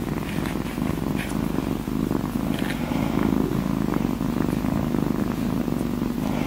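Black kitten purring: a continuous low, steady purr while it is stroked.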